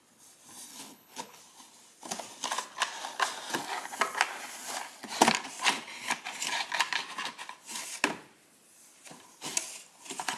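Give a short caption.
Irregular scratching, rubbing and light knocks against a hard surface, as a cat moves about and claws at a homemade cat shrine.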